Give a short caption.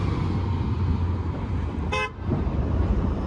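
Street traffic at a city intersection: a New Flyer Xcelsior XD60 articulated city bus passes close.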